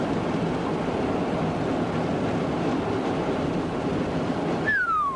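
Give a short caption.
Steady rush of road and wind noise from a moving chase vehicle.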